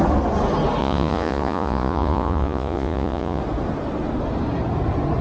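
Road traffic: cars driving past on a city street, a steady rushing noise with a low rumble.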